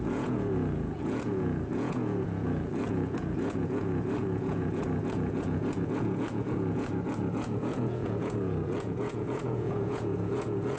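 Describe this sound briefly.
Tuned Mercedes-Benz CLS63 AMG's twin-turbo V8, tuned to 700 bhp, running and being revved lightly at the tailpipes, its pitch rising and falling, with frequent short crackles throughout.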